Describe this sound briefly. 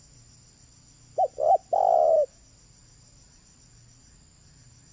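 Spotted dove cooing.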